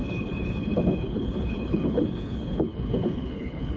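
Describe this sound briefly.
Tobu 10050 series electric commuter train running along the line, heard from inside the cab.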